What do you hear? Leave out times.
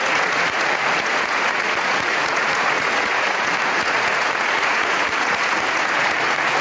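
A concert audience applauding steadily.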